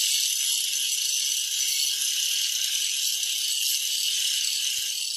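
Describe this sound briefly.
Angle grinder grinding down weld beads on a steel frame.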